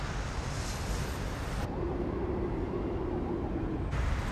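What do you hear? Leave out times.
Winter city street ambience: a steady low rumble of traffic.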